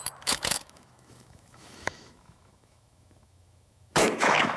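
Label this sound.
rifle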